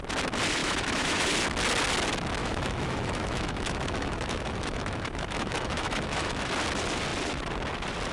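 Loud, steady wind noise on the microphone of a motorboat under way, mixed with the boat's engine and rushing water.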